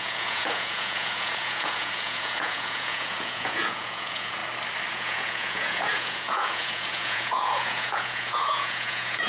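Sausage and vegetable hash sizzling steadily in a cast-iron skillet, with a metal utensil scraping and knocking against the pan as it is stirred. The stirring strokes come more often in the second half.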